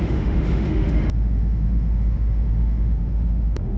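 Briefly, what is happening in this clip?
Road and engine noise heard inside the cabin of a moving car: a steady low rumble with a few faint clicks.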